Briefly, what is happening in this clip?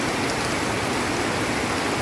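Heavy rain falling together with muddy rainwater runoff rushing down a hillside channel: a steady, unbroken rush of water.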